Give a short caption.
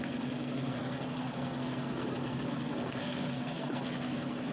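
A boat engine running at a steady low hum, with a faint wash of water and a few light ticks.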